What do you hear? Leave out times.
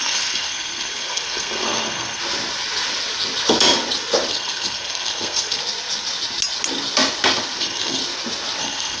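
A steel spatula scrapes and stirs chicken and fried onions in an aluminium pressure cooker over a steady sizzle of frying.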